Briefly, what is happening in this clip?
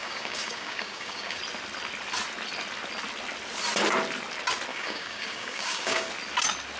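A metal spade digging and scraping into a compost heap, with shovelfuls of compost thudding into a metal wheelbarrow.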